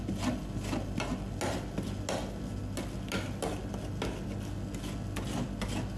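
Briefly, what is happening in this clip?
Metal spatulas chopping and scraping ice cream mixed with cookie crumbs on a stainless-steel cold plate.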